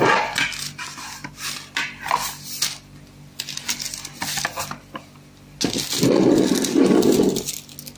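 Handling noise as hands pick up and move a slim metal external DVD drive and its USB cable: sudden knocks and clicks with rubbing, and a longer rustle about six seconds in.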